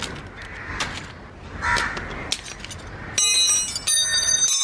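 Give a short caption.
Hand tools set down one after another on a concrete floor, making light clicks and taps.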